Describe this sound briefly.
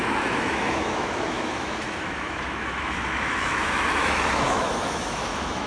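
Passing motor traffic.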